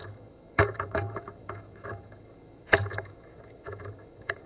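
Sharp knocks and clatter in a small fishing boat as a freshly landed coho salmon is handled in a landing net, with two loud knocks, one about a second in and one near the three-second mark, and lighter clicks between, over a steady low hum.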